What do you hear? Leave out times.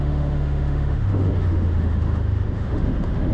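Motorbike engine running steadily while riding along a dirt track.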